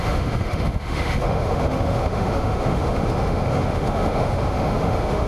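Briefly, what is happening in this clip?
Honda XRE300's single-cylinder engine running at a steady highway cruise, under heavy wind rush on the microphone.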